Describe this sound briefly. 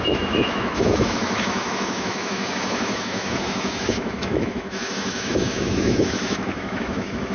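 Compressed-air spray gun hissing as paint is sprayed, in long bursts while the trigger is held, cut off briefly about half a dozen times when it is released.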